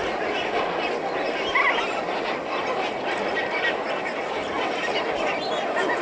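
Large flock of lesser flamingos calling: a dense, continuous chatter of overlapping honks, with one louder honk a little over one and a half seconds in.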